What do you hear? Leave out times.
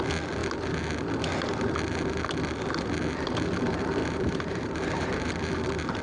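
Bicycle rolling along a paved road: steady tyre and road noise with a low hum, broken by frequent sharp clicks and rattles from bumps.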